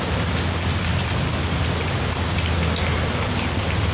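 Kitten eating from a plate: faint, irregular small clicks of its mouth at the food, over a low steady hum.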